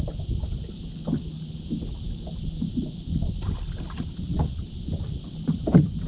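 Low, rumbling wind-and-water noise of a small fishing boat on the water, with scattered small knocks and one louder bump about five and a half seconds in.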